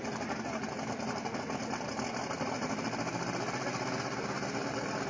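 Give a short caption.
Modified two-wheel-drive pulling truck's engine idling, hooked to the weight sled before its pull.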